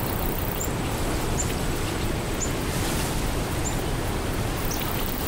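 Swallows calling in flight: short, high, thin chirps about once a second over a steady low background noise.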